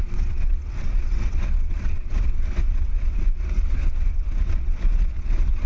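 Motorcycle riding steadily at road speed, heard from a camera mounted on the bike: a heavy, constant rumble of wind buffeting the microphone over engine and road noise.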